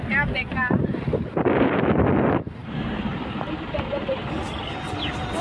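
A car driving on a rough dirt road, heard from inside the cabin as a continuous low rumble. About one and a half seconds in, a loud rush of noise lasts about a second and cuts off sharply.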